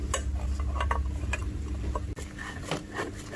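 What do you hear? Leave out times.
Parts of a vintage Eveready torch lantern being fitted together by hand: faint, scattered clicks, taps and light scrapes of metal and glass, with a few sharper clicks.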